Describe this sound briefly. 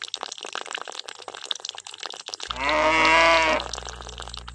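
A thin stream of water pouring and splashing into a small trough.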